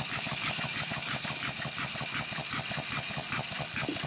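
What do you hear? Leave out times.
Scale-model Associated air-cooled hit-and-miss gas engine running steadily with a rapid, even beat of strokes. It is a new engine being broken in.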